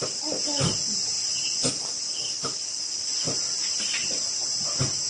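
Steady chorus of crickets, with short clinks of chopsticks and spoons against bowls, the loudest about half a second in.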